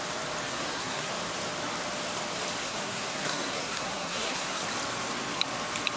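Steady rush of running water at a seafood stall's live tanks, with a faint steady hum and a few light clicks near the end.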